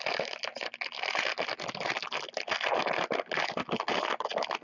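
Trading-card pack wrapper being torn open and crinkled by hand: a dense, continuous crackle of sharp crinkles.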